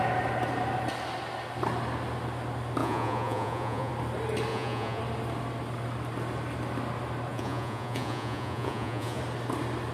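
Steady hum of the large ventilation fans in an indoor tennis hall, with a few faint knocks scattered through it.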